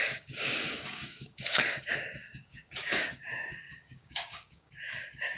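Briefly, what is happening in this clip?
Dog sniffing and snuffling right at the phone's microphone: a string of short, noisy breaths in and out.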